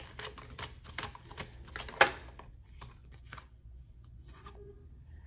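A deck of tarot cards being shuffled in the hands: a run of quick, soft card flicks with one sharper snap about one and a half seconds in, then it goes much quieter.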